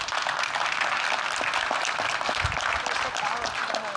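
Audience applauding: many small claps that build about half a second in and die away near the end.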